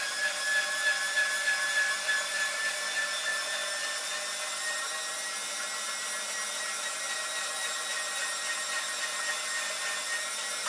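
Irvan-Smith electric bead roller running steadily as step mandrels roll a step into the edge of a 0.040 aluminum sheet: a steady motor whine that rises as it starts and sinks away at the end. A single sharp click comes near the end, just before the motor winds down.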